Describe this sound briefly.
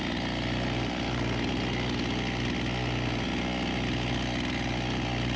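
Husqvarna 257 two-stroke chainsaw pull-started with several tugs on the recoil cord.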